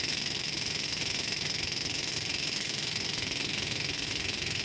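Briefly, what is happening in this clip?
Motorboat engine running steadily at speed while towing, with a constant hiss over it.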